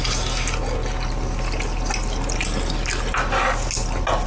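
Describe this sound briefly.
Close-up eating sounds: wet chewing and mouth smacks over spicy pork cartilage (odolbbyeo), with scattered clicks of spoons and chopsticks against a grill pan and dishes.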